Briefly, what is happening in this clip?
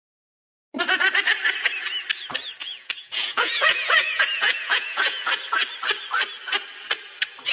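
Rapid high-pitched laughter: a quick run of short, wavering bursts.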